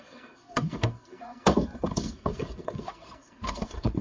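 Packing tape on a cardboard box being slit with a blade and the box being handled and opened: a run of irregular sharp scrapes, taps and knocks on cardboard.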